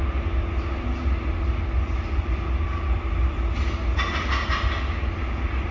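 Steady low background rumble with a faint constant hum, and faint indistinct voices briefly about three and a half seconds in.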